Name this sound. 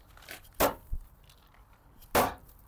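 hammer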